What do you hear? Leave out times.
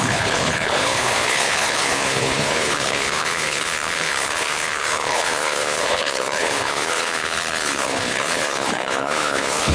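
Dirt bike engine revving hard on a steep hill climb, its pitch sweeping up and down over and over with throttle and gear changes.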